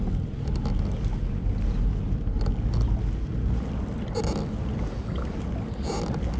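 Fishing kayak under way on a lake: steady wind buffeting the camera microphone, mixed with water moving along the hull. Two brief hissing bursts come near the end.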